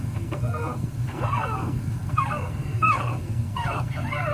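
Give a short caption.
Three-week-old puppies playing, giving a string of short, high whimpers and squeaky yelps that slide up and down in pitch.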